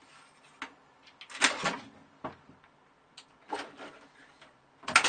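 A cat leaping up against a computer tower case and scrabbling at it with its paws, making a few bumps and claw scrapes, the loudest near the end.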